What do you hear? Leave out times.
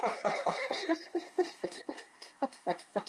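A man laughing in quick, pitched bursts that thin out into breathy gasps.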